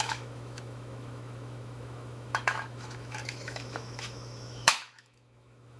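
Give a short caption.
Hard plastic pieces clicking, clinking and clattering on a concrete sidewalk as they are handled and dropped.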